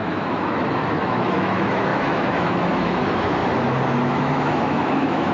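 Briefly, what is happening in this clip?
Steady city street noise with vehicle traffic running, with short low engine hums coming and going.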